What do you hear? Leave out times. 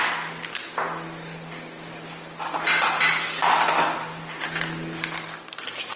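Cardboard box and plastic packaging of a Beyblade toy being torn open and handled.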